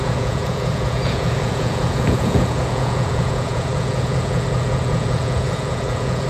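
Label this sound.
diesel locomotive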